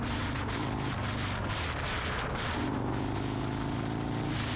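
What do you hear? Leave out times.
Harley-Davidson Dyna Low Rider's air-cooled V-twin engine running under way.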